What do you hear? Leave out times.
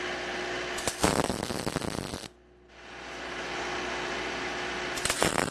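MIG welder laying two tack welds on wrought iron.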